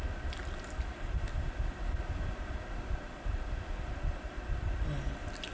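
Electric fan oven running while baking, an uneven low rumble.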